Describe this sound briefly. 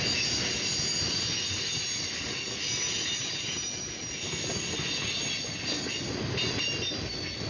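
Freight train of loaded oil tank cars rolling past: a steady rumble and rattle of steel wheels on rail, with high-pitched wheel squeal coming and going.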